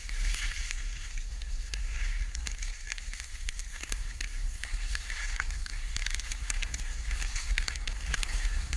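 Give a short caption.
Skis scraping and chattering over snow in a continuous crackle, with wind rumbling on the helmet camera's microphone.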